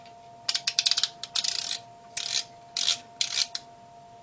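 Five short bursts of rapid plastic clicking and rattling as the Elenco M-1006K multimeter's plastic case is handled and worked in the hands.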